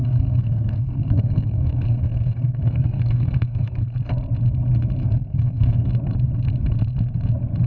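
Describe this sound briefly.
Steady loud rumble of a mountain bike rolling over a dirt trail, picked up by a camera mounted on the handlebars: wind, tyre and trail noise on the mic.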